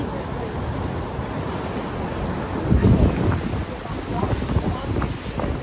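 Wind buffeting the microphone over the sound of surf breaking against jetty rocks, with a strong gust about halfway through.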